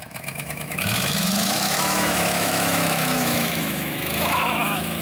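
Pickup truck engine revving up as the truck pulls away about half a second in, its pitch rising steadily, under a loud rushing hiss that eases off near the end.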